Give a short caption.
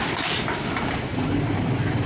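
Hands mixing fish pieces in a thick spice marinade in a steel plate: faint wet squishing with irregular light clicks and taps against the metal.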